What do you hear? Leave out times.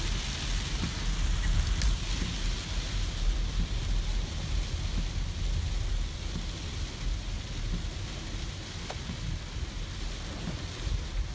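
Car driving through heavy rain, heard from inside the cabin: a steady low rumble of car and tyres on the wet road under the hiss of rain on the car.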